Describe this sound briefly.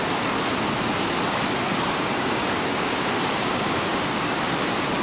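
Whitewater rapid pouring over a rock ledge: a loud, steady rush of churning river water.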